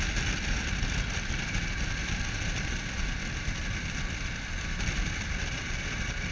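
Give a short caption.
Steady road and wind rumble from a vehicle pacing an empty coal train, the train's hopper cars rolling alongside. The noise holds even, with no sudden sounds and no change as the mid-train locomotives go by.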